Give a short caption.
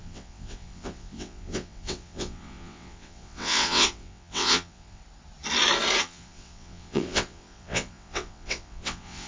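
Hand rubbing and scraping on a car's rusty steel fender during bodywork repair: many small irregular clicks and ticks, with a few longer rasping strokes.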